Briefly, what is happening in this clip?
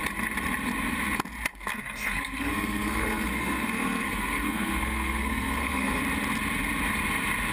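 Dune buggy engine running under throttle while driving over soft sand, its pitch rising and falling as the throttle changes.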